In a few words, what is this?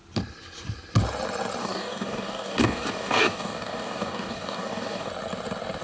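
fidget spinner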